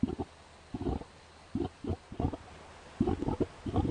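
Volcanic mud pot bubbling: gas rising through thick hot mud and escaping in a string of short, low gurgles, about six in four seconds at uneven intervals.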